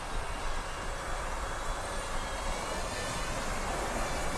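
DJI FPV drone's propellers humming steadily in flight, over a low steady rumble.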